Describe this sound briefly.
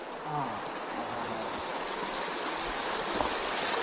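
Shallow stream running over stones in a rocky riverbed as a steady rush.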